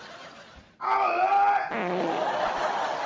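A person bursts into loud, high-pitched laughter about a second in, which runs on as breathy laughing.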